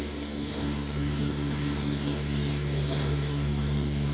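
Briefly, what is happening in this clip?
Kubota BX2660 sub-compact tractor's three-cylinder diesel engine running steadily.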